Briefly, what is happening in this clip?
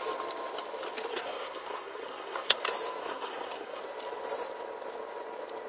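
Scissors snipping through the roots of a bougainvillea bonsai's root ball during root pruning.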